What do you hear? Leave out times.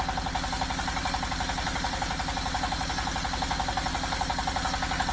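Single-cylinder diesel engine of a small hydraulic water-well drilling rig running steadily with a fast, even firing beat.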